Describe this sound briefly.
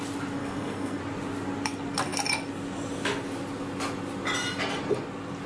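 Glassware and steel bar tools clinking and knocking as a cocktail is finished: ice cubes dropped into a rocks glass with tongs and a stainless shaker tin set down, several of the knocks briefly ringing. A steady low hum runs underneath.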